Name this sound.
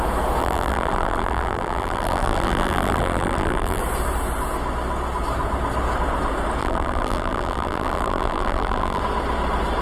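vehicle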